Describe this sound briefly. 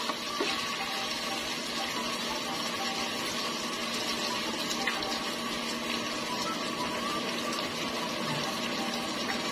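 Sweet and sour sauce with vegetables simmering and sizzling in a frying pan, stirred with a spatula, a steady hiss with a faint steady hum beneath.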